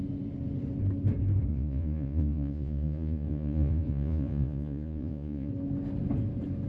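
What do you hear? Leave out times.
Kobelco SK330-10 crawler excavator's diesel engine and hydraulics running steadily under load, heard from inside the cab, with a steady drone and a whine that rises and drops back in stretches as the boom and bucket move. Scattered faint knocks run through it.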